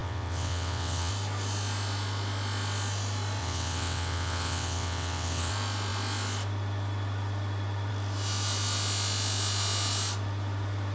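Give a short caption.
LOSER polishing machine motor running with a steady low hum as its buffing wheel spins.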